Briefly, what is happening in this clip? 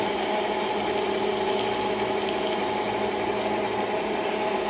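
1616 screw-cutting lathe running under load while a large twist drill in the tailstock bores into a spinning metal backplate blank. Its geartrain gives a steady hum made of several held tones over a constant cutting hiss, with no change in speed.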